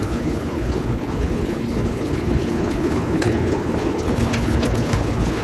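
Wind buffeting the phone's microphone in a low, steady rumble, over a faint steady hum, with a few scattered light ticks.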